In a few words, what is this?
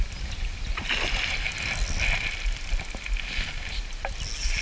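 fishing reel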